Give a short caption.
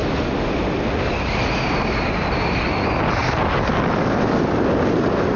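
Heavy wind buffeting the microphone, a loud, steady rushing noise.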